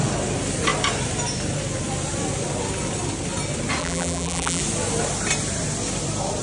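Food sizzling on a hot teppanyaki griddle, with a few sharp clicks of a metal spatula striking the plate.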